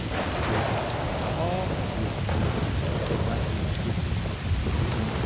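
Heavy rain pouring steadily, with a continuous low rumble of thunder underneath.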